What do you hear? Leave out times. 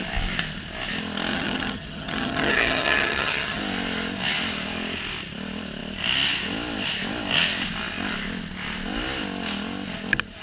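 Dirt bike engine heard close from the rider's helmet, revving up and down as the bike is ridden hard along a rough trail, with knocks and rattles over the bumps.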